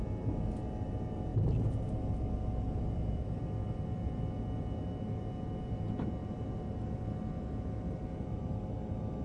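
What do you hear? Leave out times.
Cabin sound of a Bombardier CRJ-200's twin rear-mounted GE CF34 turbofans at takeoff power, with steady rumble and whine through the takeoff roll and climb-out.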